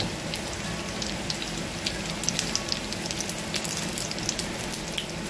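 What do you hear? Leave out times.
Breaded chicken nuggets shallow-frying in hot oil in a pan, sizzling steadily with many small crackles.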